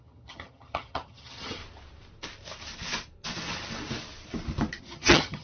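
Packing paper and plastic wrap rustling and crinkling as hands pull at them inside a large cardboard box. It comes as an irregular string of scrunches and scrapes, loudest about four and a half seconds in.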